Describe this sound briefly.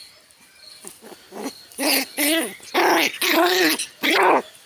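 Small puppy yapping and barking in short bursts while play-biting at a hand.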